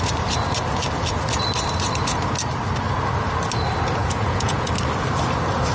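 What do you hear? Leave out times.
Screwdriver driving steel screws into a metal electrical box and its mounting bracket.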